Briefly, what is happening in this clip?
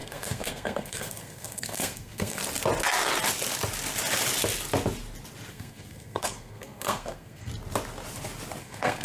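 Plastic wrapping and cardboard of a sealed trading-card box and its packs being torn open and handled: a run of irregular rips, crinkles and light taps.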